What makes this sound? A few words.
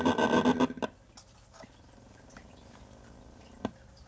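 circuit-bent toy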